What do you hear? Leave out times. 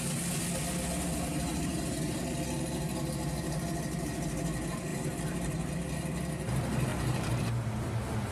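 Engines and exhausts of classic Chevrolet muscle cars running at low speed. A first-generation Camaro drives slowly past.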